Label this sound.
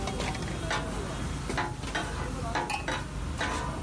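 spatula on griddle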